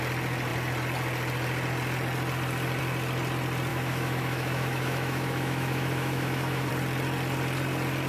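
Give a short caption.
Tractor engine running steadily while towing a rotary hay rake, a low even hum.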